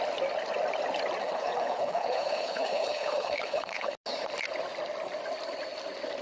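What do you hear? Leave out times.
Underwater recording on a scuba dive: steady water noise.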